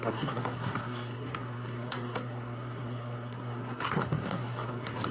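Soft scattered clicks and rustling from photocards in plastic sleeves being handled in a binder, a little louder about four seconds in, over a low steady hum.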